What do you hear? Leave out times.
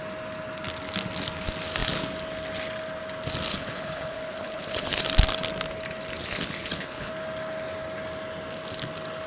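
Shark Navigator vacuum running with a steady motor whine while its rug tool sucks up loose rubber bands, seed hulls and bits of debris off a shaggy rug, in repeated surges of crunching and rattling as the debris is drawn up the hose.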